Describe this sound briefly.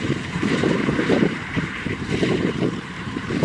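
Farm tractor engine running steadily as the tractor drives across a field pulling a trailer, its low rumble surging unevenly.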